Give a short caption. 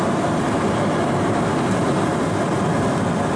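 Steady rushing noise inside the cabin of a Boeing 777-300ER in flight: airflow and engine noise heard from a window seat.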